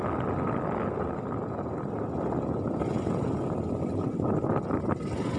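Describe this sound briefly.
A moving vehicle's engine running.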